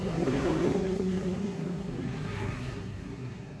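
A motor vehicle's engine passing by: it swells to its loudest about a second in, then slowly fades.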